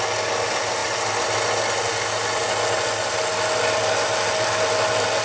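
Mini lathe running steadily as it turns a brass rod: an even motor-and-gear hum with a steady whine over a rushing noise.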